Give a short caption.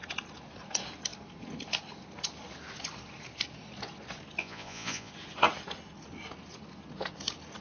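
Close-miked eating: people biting into and chewing egg rolls, heard as many scattered short, wet clicks and smacks.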